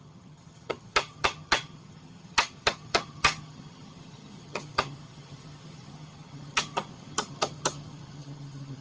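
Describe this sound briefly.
Rubber mallet tapping a homemade stainless-steel skeg guard onto an outboard motor's skeg: about eighteen sharp strikes in quick bursts of two to five, some leaving a faint metallic ring.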